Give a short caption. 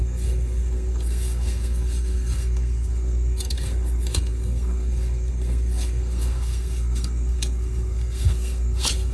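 Plastic Lego pieces being handled and pressed together.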